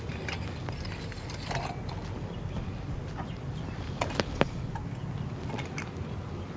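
Stainless steel sevai press being handled and loaded with rice dough: scattered light clicks and taps, with two sharp clicks close together a little over four seconds in, over a low steady rumble.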